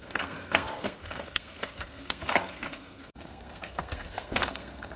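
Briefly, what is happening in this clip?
Mountain bikes passing on a dirt forest trail.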